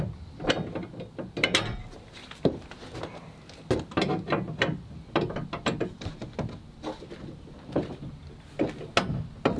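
Repeated irregular clicks, knocks and rattles of a plastic shelf bracket being pushed and twisted into the slots of a moulded plastic shed wall panel. The bracket won't seat.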